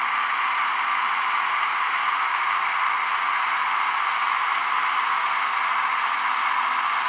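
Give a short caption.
A steady, even hiss with no rhythm or clicks, unchanged while the model locomotives pass.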